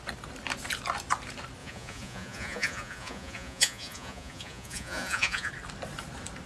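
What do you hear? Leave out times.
Biting into and chewing large fresh cherries close to the microphone: clusters of sharp, clicky bites with quieter chewing between.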